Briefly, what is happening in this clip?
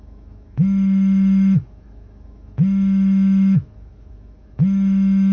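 Phone ring tone.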